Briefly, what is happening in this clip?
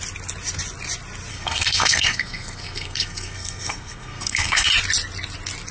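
Cat pawing at the water in a stainless steel bowl: small splashes and drips.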